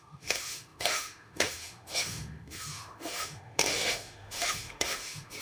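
Spatula scraping and stirring fenugreek seeds across a hot pan as they dry-roast, a gritty rasp of seeds on the pan surface repeated in strokes about twice a second.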